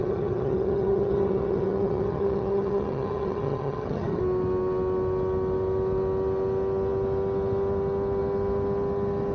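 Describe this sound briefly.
Sport motorcycle engine running at a steady highway cruise, with wind rushing over the bike. The engine note holds nearly level, dipping and picking up a few times.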